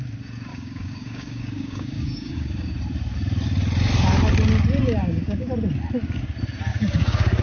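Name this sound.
engine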